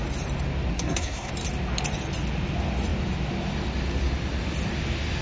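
Light metallic jingling and clinking, a scatter of short sharp jingles over a steady low hum.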